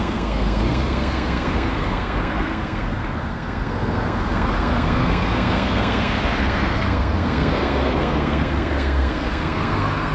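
Road traffic at a street intersection: motor vehicles' engines running, with tyre noise, a steady low rumble.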